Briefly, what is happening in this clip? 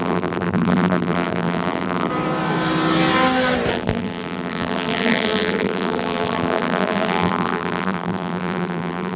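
Several dirt-track race car engines running hard around the oval in a heat race, their pitches rising and falling as they go into and out of the turns.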